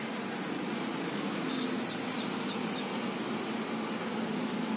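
Steady road-traffic noise with a low hum. A few faint, short, high falling chirps from birds are heard in the middle and again near the end.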